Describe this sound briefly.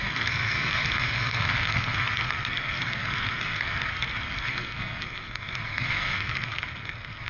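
Skis hissing through deep powder snow, with wind rumbling on the camera microphone.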